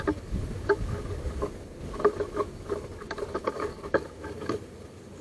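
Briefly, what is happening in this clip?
Great tits pecking and hammering at seeds on a wooden feeder tray: quick, irregular taps and clicks.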